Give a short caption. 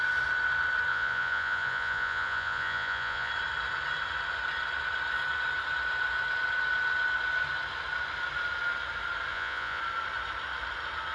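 Sound-equipped model diesel locomotives, a Kato AC4400 with a Tsunami sound decoder and an Atlas Dash 8 with a Tsunami 2, running past with simulated diesel engine sound from their onboard speakers.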